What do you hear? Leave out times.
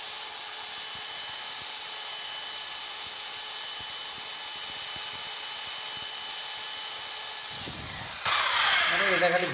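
Cordless drill running at a steady speed, spinning an abrasive rod against the inner face of a ceiling fan's steel rotor ring: an even whine over a grinding hiss.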